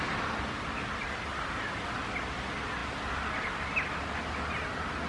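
Steady outdoor background hiss with a few short bird chirps scattered through, and a brief noisy burst just after the start.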